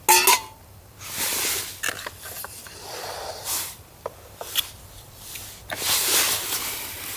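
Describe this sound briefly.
Close handling noises.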